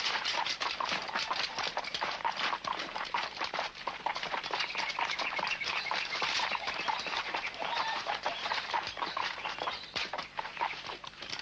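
Horse hoofbeats together with the running footsteps of several men, a dense, irregular clatter of knocks.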